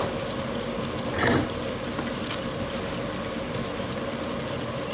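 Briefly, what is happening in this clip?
Jensen 25 G model steam engine starting from cold: scattered sharp spits and clicks as condensed water is blown out of the cylinder through the exhaust tube.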